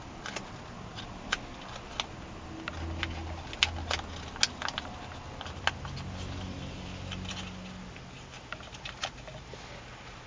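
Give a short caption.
Folded origami paper crackling and clicking in the hands as a paper sea turtle is pressed and shaped: irregular crisp ticks scattered throughout.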